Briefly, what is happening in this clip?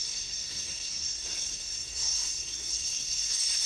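Freight train flatcar wheels squealing against the rails on a curve.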